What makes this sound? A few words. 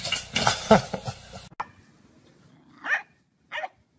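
puppy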